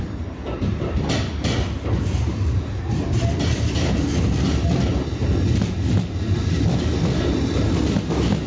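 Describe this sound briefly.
Kintetsu 3200 series electric train running.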